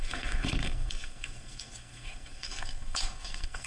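Light metallic clicks and clinks of a motorcycle brake master cylinder and its small metal parts being handled and turned on a workbench. There is a cluster of clicks about half a second in and another about three seconds in.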